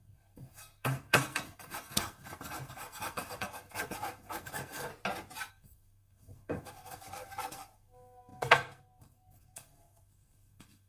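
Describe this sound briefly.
Hands kneading and shaping a ball of bread dough on a wooden chopping board.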